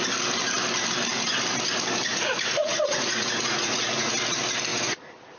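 Treadmill motor and belt running steadily as a dog walks on it, a constant whirring hiss with a faint hum. A couple of brief squeaky glides come about two and a half seconds in, and the noise cuts off abruptly near the end.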